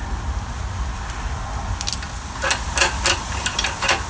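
Light, irregular clicks and taps of small metal parts being handled: a motorcycle rear indicator's threaded stem and nut knocking against its mounting bracket as the indicator is offered up, starting about halfway through, over a low steady hum.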